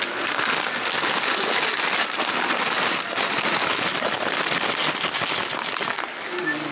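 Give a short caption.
Food sizzling and crackling in a hot pan as frozen spinach goes in on top of beef and tomatoes, with a metal spatula clicking and scraping against the pan as it is stirred.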